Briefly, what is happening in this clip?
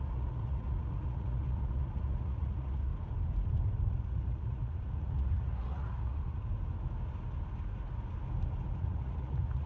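Steady low road rumble of a moving car, heard from inside the cabin.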